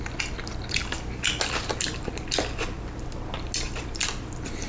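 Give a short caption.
A person chewing and eating food close to the microphone, with many small wet mouth clicks.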